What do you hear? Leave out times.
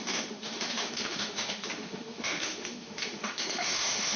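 Whole spices (cinnamon, cloves and cardamom) sizzling in hot oil in a kadai: a steady hiss with irregular crackling. A few louder clicks come from a spice container being handled.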